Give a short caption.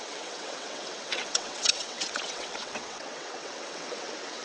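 Shallow rocky creek rushing and babbling steadily over stones in a riffle.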